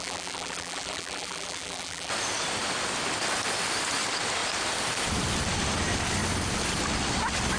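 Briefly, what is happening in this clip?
Steady hiss of rain in forest.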